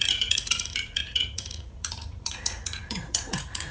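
Small balls clicking and clattering down a spiral ball-drop tower toy's coloured petals, a quick run of light clicks that thins out briefly around the middle and then picks up again.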